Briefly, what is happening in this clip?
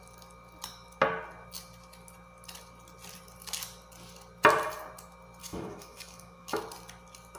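Kitchen knife peeling the base of a pineapple crown: irregular small clicks and scraping as the blade cuts through the tough leaf bases, with a few louder snaps.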